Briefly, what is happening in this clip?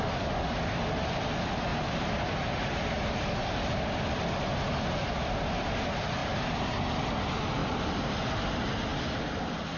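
Jet engines of F/A-18-family fighters running loud and steady.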